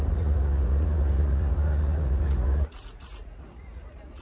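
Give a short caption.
Passenger chatter in a ferry's crowded cabin.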